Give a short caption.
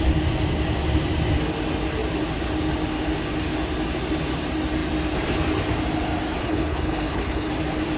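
Tucson streetcar running, heard from inside the car.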